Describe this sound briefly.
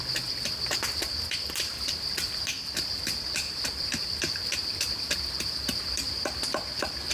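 Steady high-pitched insect drone of crickets or cicadas, with a few scattered knocks.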